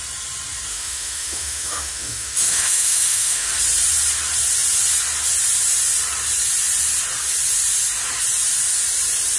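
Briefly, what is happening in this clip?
Gravity-feed paint spray gun spraying base coat.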